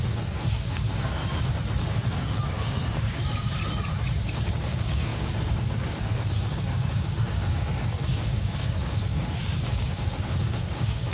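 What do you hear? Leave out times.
Steady high-pitched insect drone, like cicadas or crickets, over a constant low rumble, with faint short chirping calls now and then.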